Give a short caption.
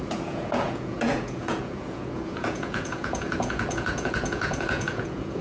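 Steel spoon clinking and scraping against small ceramic bowls while stirring spices into yogurt raita.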